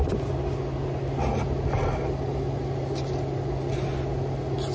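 Cardboard packaging and paper being handled: a short knock right at the start, then light scratching and rustling as the contents are worked out of a cardboard tube, over a steady low hum.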